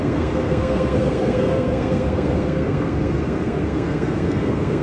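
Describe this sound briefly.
Madrid Metro trains in an underground station: a steady rumble and hum, with a faint whine that comes and goes.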